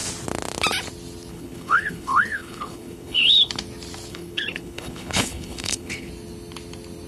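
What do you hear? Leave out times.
Alexandrine parakeet whistling.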